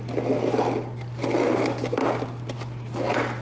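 Pringles cans being picked up, shuffled and set back down on a table in three bouts of clattering. A sharp knock comes about halfway through and another near the end as cans are put down.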